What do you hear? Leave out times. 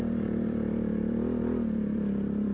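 ATV engine running under steady throttle while riding a rough trail.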